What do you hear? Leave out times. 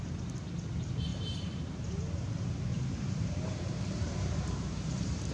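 A steady low rumble with a noisy hiss over it, and a few faint, brief higher sounds.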